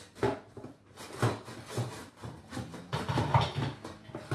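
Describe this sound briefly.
Whirlpool dishwasher running a rinse, its water jets sloshing and clattering irregularly against the dishes and tub.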